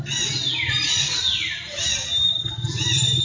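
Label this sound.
animal calls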